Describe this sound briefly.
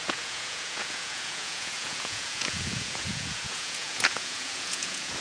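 Steady rush of water from the creek's falls.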